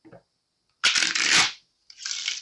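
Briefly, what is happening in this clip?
A deck of tarot cards being shuffled by hand.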